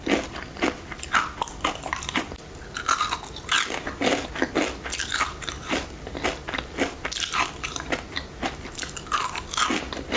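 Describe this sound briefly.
Close-up crunching as flavored ice sticks (basil seed ice) are bitten and chewed.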